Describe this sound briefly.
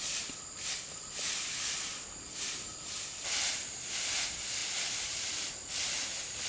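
Dry straw rustling and crackling in repeated bursts as armfuls are dropped and spread by hand over soil.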